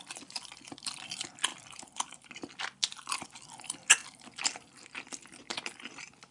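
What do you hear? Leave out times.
Close-miked chewing of tteokbokki, chewy rice cakes and fish cake in a thick spicy sauce, with many small mouth clicks and smacks.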